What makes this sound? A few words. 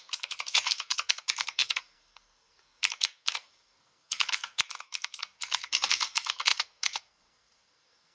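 keyboard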